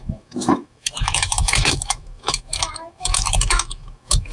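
Typing on a computer keyboard: several short runs of keystrokes with brief pauses between them, and one louder keystroke near the end.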